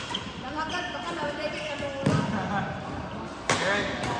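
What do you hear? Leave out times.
Badminton rally.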